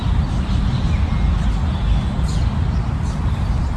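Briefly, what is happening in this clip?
Crows cawing in a few scattered bouts over a steady low rumble.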